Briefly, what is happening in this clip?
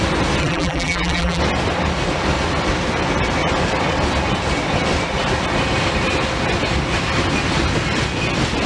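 A long freight train of loaded open wagons rolling past, its wheels clicking over the rail joints in a steady clatter.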